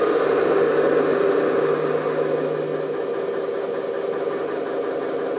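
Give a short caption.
ST05G-CNC Stirling engine running on its dynamometer test stand: a steady mechanical hum with a whine.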